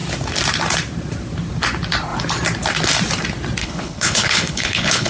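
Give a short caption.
Plastic card-sleeve pages in a ring binder faintly crinkling and rustling in irregular spells as baseball cards are handled and slid into the pockets.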